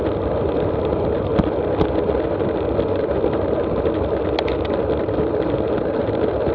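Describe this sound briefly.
Steady rush of wind and road noise on the handlebar-mounted camera of a road bike riding at about 30 mph, with a few light clicks scattered through it.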